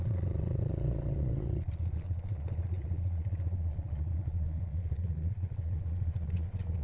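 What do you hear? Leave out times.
Trail motorcycle running while being ridden over rough ground: a steady low rumble with scattered rattles.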